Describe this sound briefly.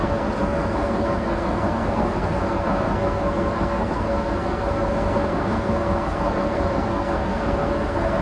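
Diesel railcar running, heard from inside the cabin: a steady engine drone and running noise with a constant hum through it.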